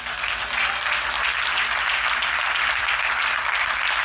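Audience applauding: many hands clapping in a faint, even patter that starts suddenly.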